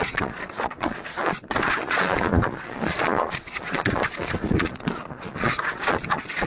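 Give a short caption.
Audio from a camera riding on a G72-powered model rocket.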